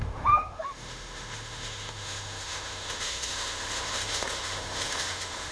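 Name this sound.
dog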